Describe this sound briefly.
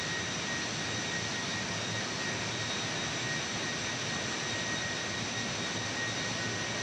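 Ship's engine room machinery running: a steady, unbroken roar with a constant high-pitched whine above it.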